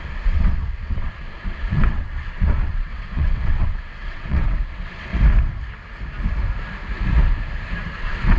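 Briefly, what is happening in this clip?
Whitewater river rushing past an inflatable raft.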